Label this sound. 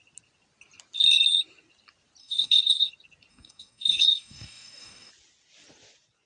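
bell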